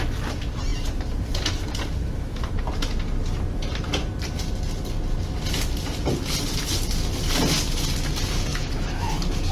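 Footsteps and light knocks from an x-ray cassette being handled at a portable x-ray machine, over a steady low hum.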